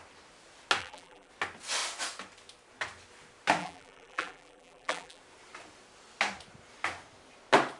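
Footsteps on wooden floorboards, about one and a half steps a second, each a short sharp knock.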